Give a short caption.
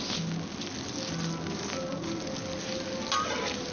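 Food sizzling on a teppanyaki griddle.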